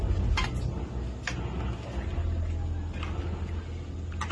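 A metal ladle clinks against an aluminium stockpot while stirring noodles and vegetables in broth. There are a few sharp clinks, the loudest about one and a half seconds in, over a steady low rumble.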